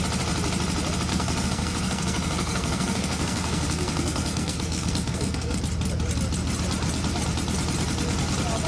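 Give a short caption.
Miniature hand-built V8 aircraft engine running steadily at one constant speed, driving its propeller.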